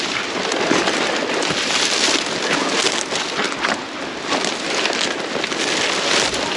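Dry twigs and dead brush crackling, snapping and rustling without pause as someone pushes through a dense thicket on foot, with many small sharp snaps.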